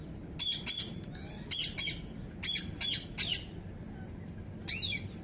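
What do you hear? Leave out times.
Indian ringneck parakeets squawking.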